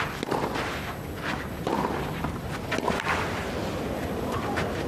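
Tennis racquets striking the ball in a clay-court rally, starting with a serve: about half a dozen sharp pops a second or more apart, over a hushed crowd.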